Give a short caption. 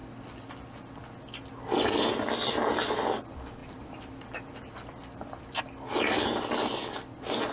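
Close-miked eating.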